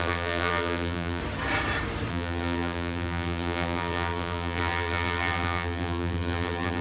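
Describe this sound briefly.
Steady engine drone, a constant machine hum with a few held tones, with faint distant voices now and then.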